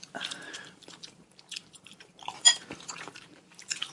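Close-up chewing and biting of crispy chicken, with soft crunches and small wet mouth clicks. A light clink of a utensil sounds about two and a half seconds in.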